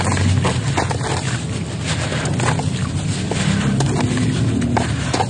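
Hands crumbling a dry, porous black concrete chunk: dense gritty crunching and crackling, with crumbs and dust dropping into a tub of water.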